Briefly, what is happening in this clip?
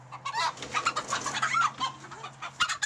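Chickens in a coop clucking and squawking in quick, overlapping calls.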